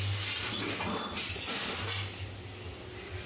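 Kitchen knife cutting and trimming raw chicken pieces by hand: a few soft scraping strokes, one at the start and another about one and a half seconds in, with a low hum coming and going.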